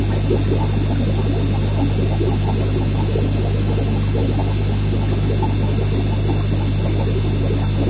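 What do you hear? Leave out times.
Aquarium pump humming steadily, with a constant bubbling wash of moving water.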